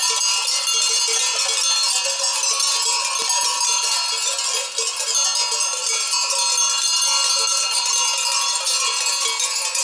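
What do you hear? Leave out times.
Many bells on a grazing flock of sheep ringing without pause, a dense clinking of overlapping tones.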